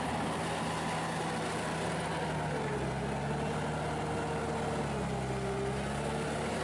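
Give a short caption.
Bobcat T300 track loader's Kubota turbo diesel running at high revs.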